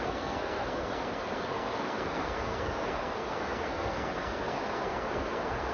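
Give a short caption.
Rushing river rapids: a steady, loud wash of water noise.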